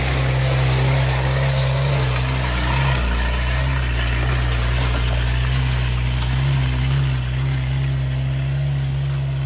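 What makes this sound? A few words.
car engine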